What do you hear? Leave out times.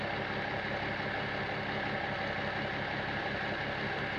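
Military 6x6 truck's engine idling steadily.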